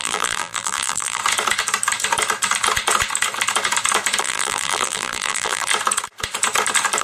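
Fast typing on a UtechSmart Mercury mechanical keyboard with blue switches: a dense stream of sharp, clicky keystrokes with one brief pause near the end.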